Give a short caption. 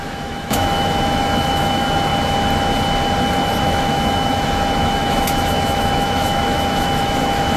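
Steady ventilation hum of a powered airliner flight deck, with two constant whining tones over a low rumble.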